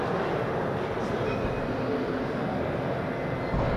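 Steady low rumbling background noise of a large indoor hall, with a single thump near the end.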